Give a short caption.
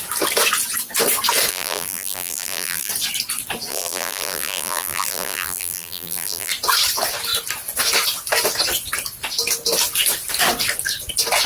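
Hands washing chopped raw pork in a stainless steel bowl of water.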